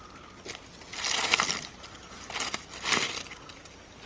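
Dry leaf litter and loose soil rustling and crunching under a hand rummaging through the ground, in a few short bursts.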